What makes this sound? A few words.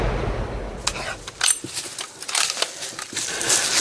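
rifle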